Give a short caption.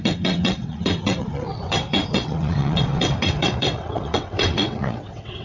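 Small hammer striking a small metal piece held on a rock.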